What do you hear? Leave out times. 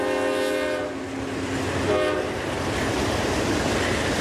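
Norfolk Southern diesel freight locomotives approaching and passing, the lead unit's air horn sounding several blasts.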